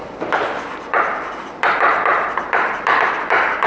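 Writing by hand: a run of about nine short taps and scratches of the writing tool, at an uneven pace.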